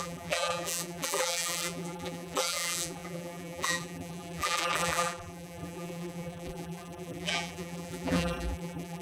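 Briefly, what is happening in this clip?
Metal spoon scraping and knocking against a stainless steel saucepan as saffron rice is stirred and scooped: a quick run of scrapes, clinks and short metallic squeals.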